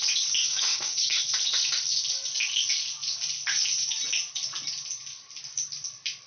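Hot oil sizzling and crackling in a kadhai just after turmeric is dropped in, loud at first and dying down over the next few seconds.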